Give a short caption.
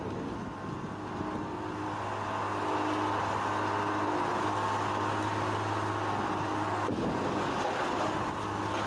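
Heavy demolition machinery's diesel engine running steadily, with a few sharp knocks heard now and then.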